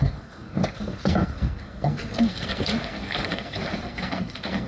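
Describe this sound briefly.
Irregular handling noises: scattered knocks, scrapes and rustles as plastic water containers and a plastic bag are moved about, with a few short bursts of hiss.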